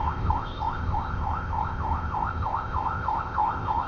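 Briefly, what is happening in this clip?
An emergency-vehicle siren in a fast yelp.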